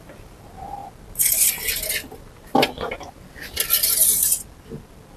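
Engine oil dipstick being wiped with a rag and handled: two short swishes about two seconds apart, with a sharp click between them.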